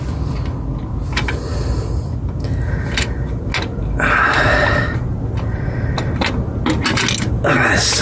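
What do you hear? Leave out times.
Light metallic clinks, taps and scrapes of a mechanical fuel pump and its mounting bolts being fumbled into place by hand against a Pontiac 350 V8's block, in short irregular clicks over a faint low hum.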